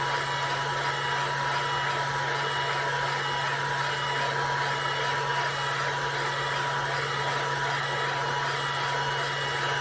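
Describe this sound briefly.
xTool D1 Pro diode laser engraver running an engraving job: a steady whir of fans and motors with a constant hum, unchanging throughout.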